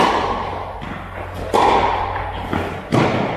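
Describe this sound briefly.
Tennis rally.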